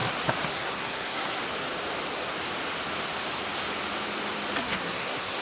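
Steady hiss of rain, with a few light clicks and taps as the unbolted throttle body is handled, near the start and again about four and a half seconds in.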